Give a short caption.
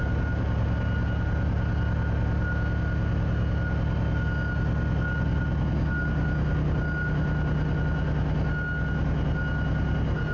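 Komatsu Innovative Autonomous Haulage Vehicle, a giant cabless mining dump truck, running and moving slowly with a steady low hum.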